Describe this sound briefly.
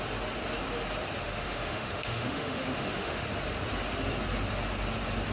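Steady rain falling onto wet ground and into a puddle, with a few sharper drip clicks and a low rumble underneath.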